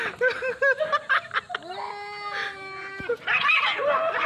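Animal calls: a quick run of short calls, then one long, steady call held for over a second that cuts off abruptly, then a harsher, noisier burst near the end.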